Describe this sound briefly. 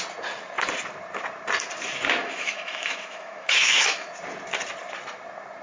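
Chef's knife slicing through a sheet of glossy printed paper.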